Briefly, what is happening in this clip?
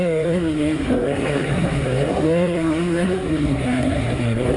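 KTM 125 SX two-stroke motocross engine revving hard under a riding load, its pitch climbing and dropping over and over as the throttle is opened and shut.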